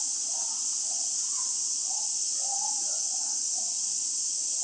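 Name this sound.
insects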